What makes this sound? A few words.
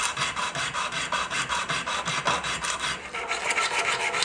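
belt sander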